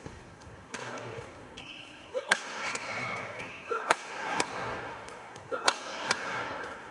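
Badminton rally: a racket strings hitting a shuttlecock with sharp cracks every second or so, trading back and forth, and court shoes squeaking briefly on the floor between shots.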